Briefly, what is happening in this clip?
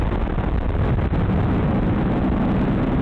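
Small FPV racing quadcopter's brushless motors and propellers buzzing loudly, recorded on board, their pitch swinging up and down in places as the throttle changes.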